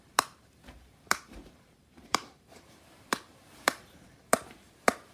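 Silicone pop-it fidget toy being popped bubble by bubble with the fingers: sharp single pops about every half second to a second, around nine in all.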